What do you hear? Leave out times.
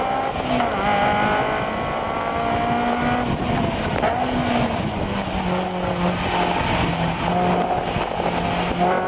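Honda S2000's four-cylinder engine heard from inside the cabin, driven hard through an autocross course. Its pitch climbs again and again under acceleration and drops back between the climbs, over a steady rush of road noise.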